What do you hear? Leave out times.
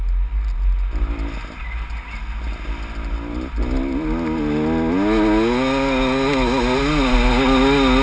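Dirt bike engine heard from the rider, revving hard and pulling under throttle, its pitch wavering up and down.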